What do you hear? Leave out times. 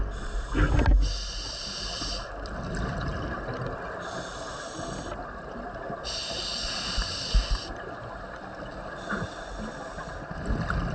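A scuba diver breathing through a regulator underwater.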